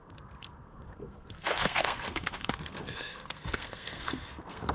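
A landing net splashes into the water about one and a half seconds in as a hooked fish is scooped up beside a kayak, followed by a string of spattering splashes and knocks as the fish thrashes in the net and water drips off it.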